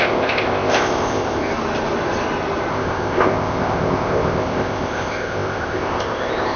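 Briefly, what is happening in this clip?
DAF DB250LF/Plaxton President single-deck bus under way, heard from inside the saloon: steady engine and road noise.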